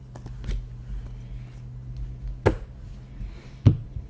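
Trading cards being handled and flipped through, with two sharp taps a little past halfway and near the end as stacks of cards are set down on the table. A low steady hum underneath.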